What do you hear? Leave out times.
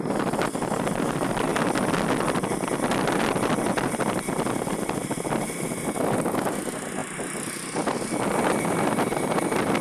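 A vehicle's engine running as it drives along a road, with wind on the microphone.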